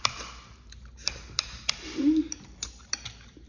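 Metal fork clinking and scraping against a ceramic bowl of scrambled eggs, with close-up chewing and mouth clicks between the clinks. A brief low hummed 'mm' comes about one and a half seconds in.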